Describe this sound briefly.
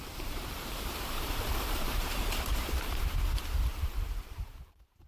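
Wind rumbling on the microphone over the rush of a large flock of birds taking off together from the trees.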